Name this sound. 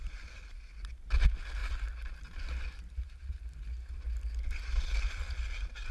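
skis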